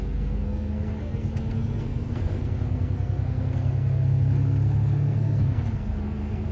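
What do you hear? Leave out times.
Alexander Dennis Enviro400MMC double-decker bus running on the road, heard from inside the passenger saloon.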